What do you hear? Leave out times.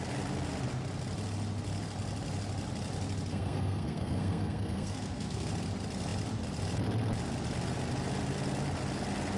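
Modified two-wheel-drive pulling truck's engine idling steadily and loudly before its pull.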